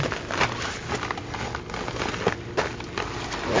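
Plastic bubble mailer crinkling and rustling in irregular bursts as it is handled and opened.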